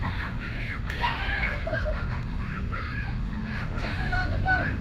文昌休閒公園, Bade Dist., Taoyuan City - Children play with their father
in the park, Children's play area, Children play with their father, Birds, traffic sound
Bade District, Taoyuan City, Taiwan